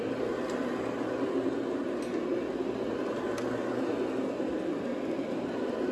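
CRB (cylindrical rotary brush) carpet machine running steadily, its brushes agitating encapsulation cleaner into the carpet: an even, unbroken machine hum with a low drone underneath.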